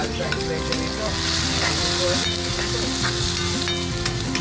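Chopped onion and tomato going into hot oil with turmeric and garlic in a frying pan, sizzling while a metal spatula stirs and scrapes with short clicks against the pan. The sizzle grows louder about a second in.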